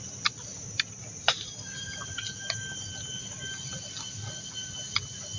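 Steady high-pitched buzz of forest insects with a couple of thin steady tones, broken by about six short sharp clicks from a spoon and eating at a leaf plate.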